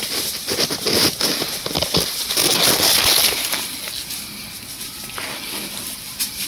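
Dry leaf litter and twigs rustling and crackling, in a cluster of sharp crackles about two to three seconds in, then dying down to a faint hiss.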